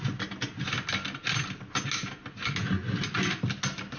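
Irregular clicking and clattering of hard objects being handled and moved about on a workbench, a rapid scatter of small knocks and rattles.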